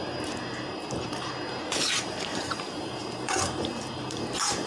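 Metal spatula stirring thick wheat halwa in a pan, with ghee separating out of it: soft squishing of the paste and a few short scrapes of the spatula against the pan, the sharpest about three and a half and four and a half seconds in.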